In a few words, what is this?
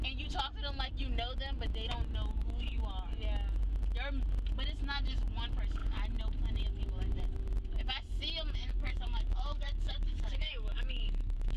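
car interior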